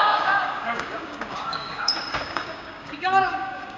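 Children shouting and laughing during a scuffle on a hard floor, with scattered thuds and knocks and a brief high squeak about two seconds in. A child's high-pitched call comes near the end.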